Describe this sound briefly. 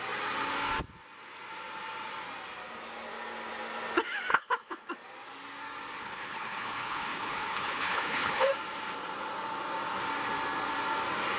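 Handheld hair dryer running steadily, blowing on long wet hair; an even hiss with a faint steady hum.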